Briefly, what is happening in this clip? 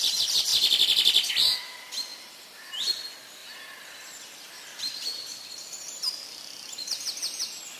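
Several birds chirping and calling over and over in short, high chirps.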